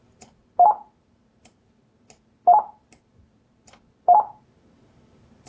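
Three short computer interface beeps, about a second and a half to two seconds apart, one for each keyword dropped onto a tag, with faint mouse clicks between them.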